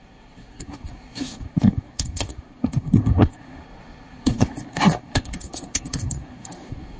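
Typing on a computer keyboard: two bursts of quick, uneven keystrokes with a short pause between them, entering a password.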